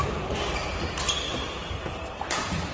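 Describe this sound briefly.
Badminton rackets striking a shuttlecock in rallies: sharp, irregular hits, with short high squeaks of court shoes on the floor between them.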